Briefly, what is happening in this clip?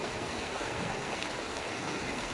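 Running water flowing steadily, an even rush without breaks.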